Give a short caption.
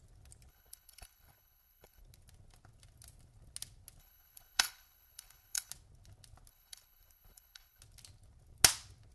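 Logs burning in a fireplace, crackling and popping irregularly.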